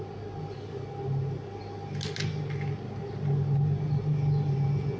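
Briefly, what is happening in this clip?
Industrial sewing machine stitching bias binding onto fabric.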